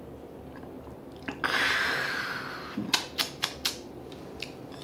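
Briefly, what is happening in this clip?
Close-miked eating sounds.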